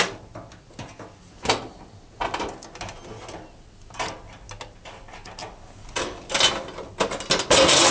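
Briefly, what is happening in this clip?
Clicks, scrapes and clattering of a screwdriver and the sheet-steel base plate of a dishwasher being worked loose around its anti-flood sensor.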